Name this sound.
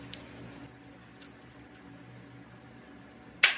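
knocks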